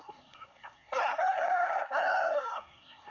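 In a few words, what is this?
rooster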